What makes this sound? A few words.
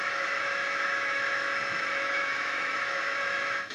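model locomotive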